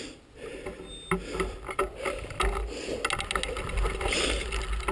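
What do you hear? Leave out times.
Bicycle rolling over a gravel carriage road: the bike rattling and ticking over the bumps.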